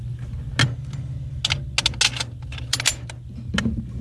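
A steady low hum with about eight irregular sharp clicks and ticks scattered through it.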